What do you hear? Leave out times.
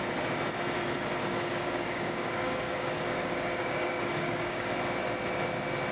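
A boat's 125 hp hydraulic thruster drive running steadily under power: a constant mechanical hum with a few held pitches, over the rush of the propeller wash.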